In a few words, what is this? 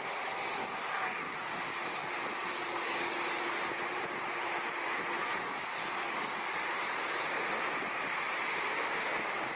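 jet engine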